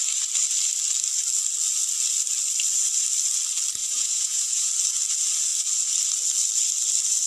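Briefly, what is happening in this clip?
Sliced onions sizzling in oil in a non-stick frying pan, a steady hiss, while a wooden spatula stirs them with faint scrapes and taps against the pan.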